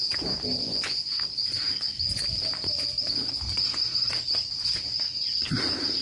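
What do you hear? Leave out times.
Insects trilling steadily at one high pitch, with scattered light clicks and knocks over the trill.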